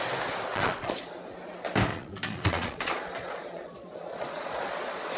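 Sharp plastic knocks and rattles from an upright vacuum cleaner being pushed and bumped across a wooden floor: the loudest about half a second in, then several more around one and a half to two and a half seconds in, over a steady hiss.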